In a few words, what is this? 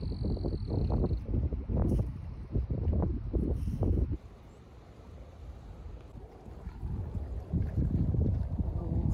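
wind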